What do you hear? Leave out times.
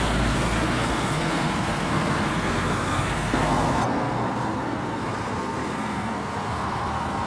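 Heavy diesel lorries, MAN and Scania trucks, driving past one after another at low speed. Engines pull under load over steady tyre and road noise.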